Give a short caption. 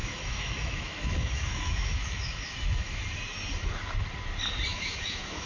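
Outdoor ambience: an uneven low rumble like wind on the microphone.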